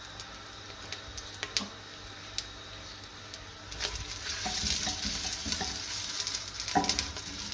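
Chopped onions frying in hot oil in a clay handi. The sizzle is faint at first and grows louder from about halfway. Near the end a wooden spoon stirs and scrapes against the clay pot, with a few light clicks.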